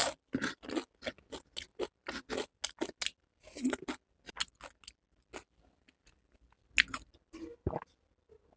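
Close-up crunching and chewing of loaded nacho tortilla chips, crisp crunches coming three to four a second at first and then thinning out. Near the end come a few sounds of drinking from a steel tumbler.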